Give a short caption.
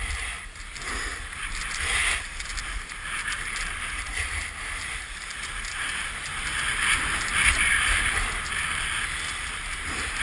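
Snowboard sliding and carving over bumpy, cut-up snow.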